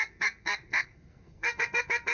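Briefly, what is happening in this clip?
Duck call blown in rapid hen-mallard quacks.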